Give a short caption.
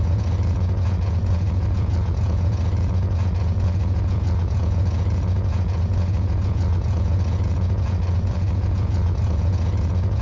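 An engine idling loudly and steadily, with a deep low hum and no change in speed.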